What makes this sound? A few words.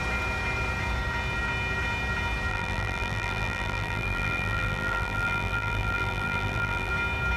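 crossing bell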